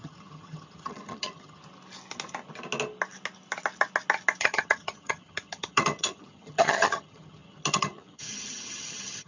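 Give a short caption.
A wooden spoon stirring a pot of meat and lentils, knocking and scraping against the steel pot in a long run of clicks, over a steady low hum.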